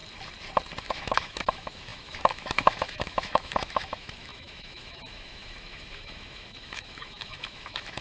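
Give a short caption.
Bicycle on a downhill run, rattling in bursts of quick clicks as it goes over bumps, with a faint steady high tone underneath.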